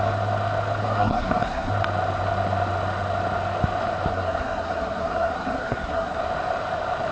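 Steady low engine-like hum that stops about four and a half seconds in, over a constant steady mid-pitched tone, with one sharp click about a second in and a few faint ticks after it.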